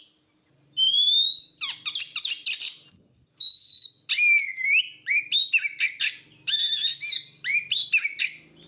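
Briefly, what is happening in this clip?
Oriental magpie-robin singing: a long, nearly unbroken run of varied high whistles, slurred glides and rapid trills.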